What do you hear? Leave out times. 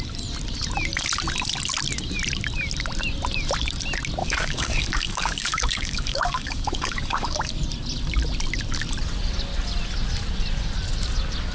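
Water and mud splashing and sloshing in irregular bursts, over a steady low rumble.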